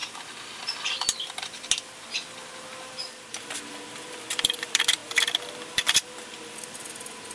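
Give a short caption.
Irregular sharp metallic clicks and clinks of hand tools and parts against a bare Ford Duratec 3.0 engine as it is assembled by hand.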